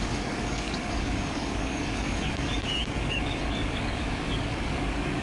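Steady low outdoor rumble with a few short bird chirps about halfway through, preceded by two sharp clicks.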